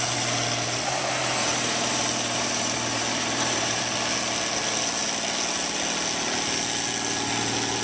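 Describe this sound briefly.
International Harvester pulling tractor's engine running hard and steady under load while it drags a weight-transfer sled down the pulling track.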